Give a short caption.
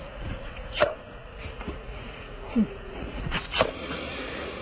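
Water hissing from a garden hose spray nozzle, with three sharp snaps as a dog bites at the spray.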